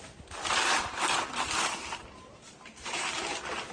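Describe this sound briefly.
Goats bleating, in a dense run of short calls.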